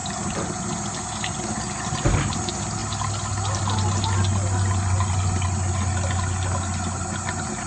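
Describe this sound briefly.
Water running steadily from a sink faucet while hands rinse something under the stream.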